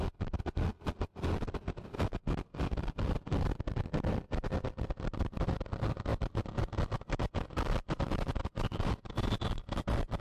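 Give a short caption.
TVS Jupiter scooter's single-cylinder four-stroke engine running as the scooter moves off.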